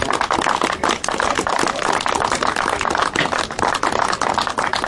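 Spectators applauding: a small group clapping, with the individual claps heard distinctly.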